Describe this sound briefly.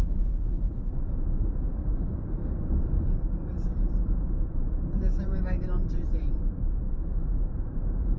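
Steady low rumble of road and engine noise heard inside a moving car's cabin.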